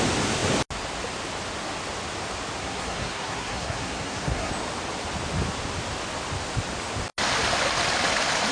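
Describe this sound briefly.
Outdoor park ambience.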